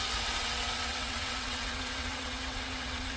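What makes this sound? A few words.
electric screwdriver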